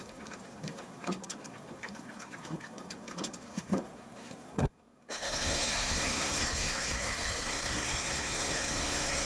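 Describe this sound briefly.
Light clinks and taps of hand tools on steel.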